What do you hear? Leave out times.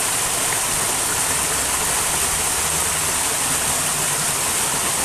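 Small mountain stream rushing over stones, a steady, even rush of water.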